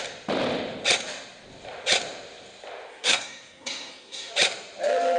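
Airsoft gun fired in single shots: six sharp cracks about a second apart.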